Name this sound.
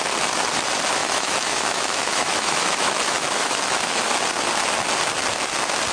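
rain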